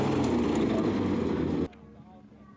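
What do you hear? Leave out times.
Folk-race cars' engines running hard and revving as they slide through a gravel corner, loud and wavering in pitch.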